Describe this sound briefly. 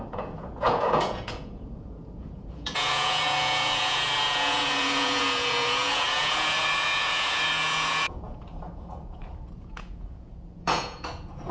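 Flat steel bar being worked through a hand-operated ring roller, with metal scraping and clanking.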